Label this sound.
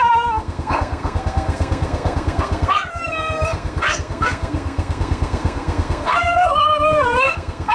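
dog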